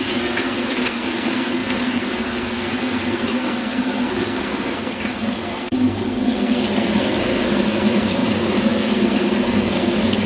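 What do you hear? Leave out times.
Chicken pieces sizzling in a hot grill pan, a steady hiss over a constant low hum.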